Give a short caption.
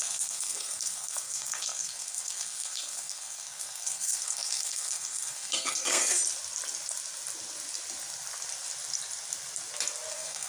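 Fish kola balls deep-frying in hot oil in a metal kadai.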